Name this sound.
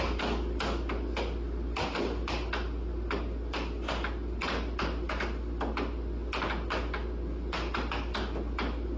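air hockey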